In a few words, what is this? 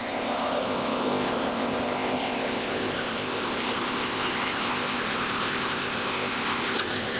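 truck engine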